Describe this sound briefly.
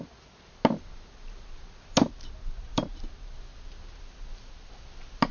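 Heavy meat cleaver chopping a raw duck into pieces on a thick wooden chopping block.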